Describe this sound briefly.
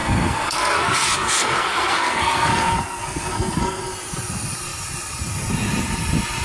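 Gas cutting torch hissing as its flame heats the worn rear axle bearing in a Case backhoe's axle housing, to cut a slit in it. The hiss is steady.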